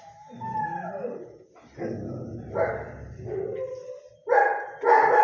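A long-coated German shepherd-type dog howling and "talking" in a run of drawn-out calls that glide up and down in pitch. The last two calls, near the end, are the loudest.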